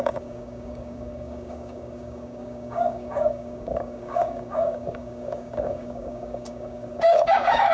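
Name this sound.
rooster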